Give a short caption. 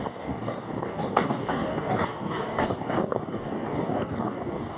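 Running noise of a train heard from on board: a steady rumble of wheels on the rails, broken by irregular clicks and clacks as the wheels pass over the track.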